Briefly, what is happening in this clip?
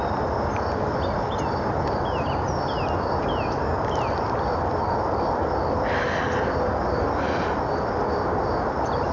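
Outdoor ambience over a steady background hiss, with birds calling.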